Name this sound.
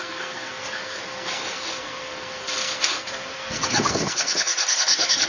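handsaw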